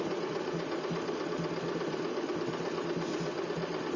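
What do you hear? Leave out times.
A tractor-drawn tar boiler rig running steadily: the diesel tractor engine and the boiler's oil-fired burner together give a loud, even, fast mechanical chatter without a break.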